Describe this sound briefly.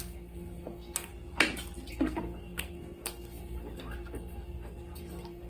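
Close-up eating sounds: wet chewing and lip-smacking clicks as grilled lamb chops are bitten and chewed off the bone by hand.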